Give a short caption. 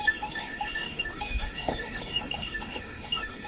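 Bells on a flock of sheep jingling and clanking without a break, with sheep bleating now and then underneath.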